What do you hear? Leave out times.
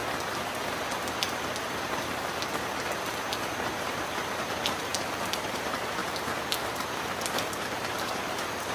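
Heavy rain drumming steadily on a metal roof, dense and even, with sharp single drop strikes standing out here and there.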